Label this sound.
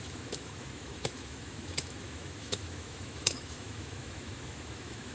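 knocking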